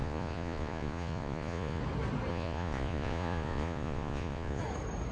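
Busy city street ambience: a steady rumble of traffic under a murmur of passers-by talking.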